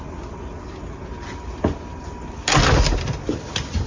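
A sliding door being slid open, a loud scraping run lasting about half a second, a little past the middle, with a few light knocks before and after.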